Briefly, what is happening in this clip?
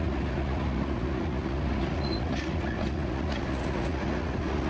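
Diesel locomotive engine running steadily.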